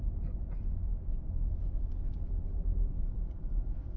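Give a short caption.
Cabin noise of a 2022 Nissan Frontier Pro-4X driving at road speed: a steady low rumble of road and engine.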